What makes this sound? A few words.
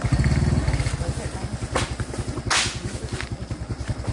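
engine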